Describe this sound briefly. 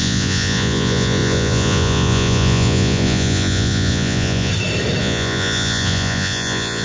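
Train cars rolling steadily past at close range, with wheels squealing on and off in high thin tones over the rumble.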